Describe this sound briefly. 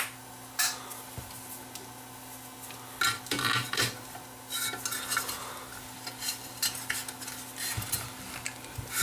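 Scattered sharp metallic clicks and clinks of small hand tools and wire being handled inside a vintage radio's steel chassis.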